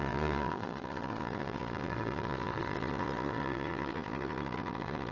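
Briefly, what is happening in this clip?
Yamaha BWS scooter engine running at a fairly steady speed while the scooter is ridden slowly over a rough dirt track.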